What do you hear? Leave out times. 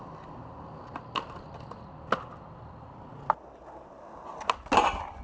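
Skateboard wheels rolling with sharp clacks of the board striking the ground, several in pairs, as tricks are popped and landed.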